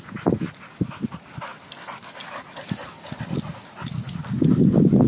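Two white boxer dogs play-wrestling up close, making short bursts of dog noise. The bursts come sparsely at first and bunch together near the end.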